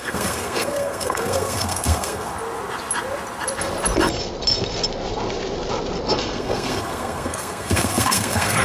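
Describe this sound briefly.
Lurchers running and playing on a grass lawn: scattered paw thuds and rustles on the turf.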